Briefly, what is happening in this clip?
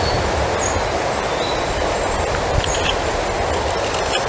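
Small birds chirping over and over, short high notes that often fall in pitch, over a steady outdoor background hiss. Now and then a faint scrape or click of a hook knife paring green wood.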